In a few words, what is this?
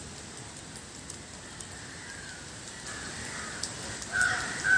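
chicken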